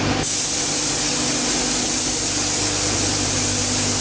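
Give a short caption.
Compressed-air paint spray gun hissing steadily as paint goes onto a car body, over a steady low mechanical hum.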